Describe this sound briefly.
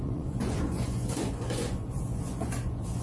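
A few scattered knocks and clunks of kitchen work, like cupboard doors or cookware being handled, over a steady low hum.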